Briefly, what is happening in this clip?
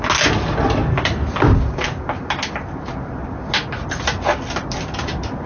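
Kitchen handling sounds: scattered light clicks, taps and rustles as a plastic soup-stock pouch and a utensil are handled.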